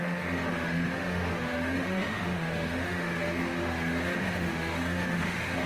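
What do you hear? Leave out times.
Commercial stick blender motor running steadily while mixing liquid soap paste in a steel pot.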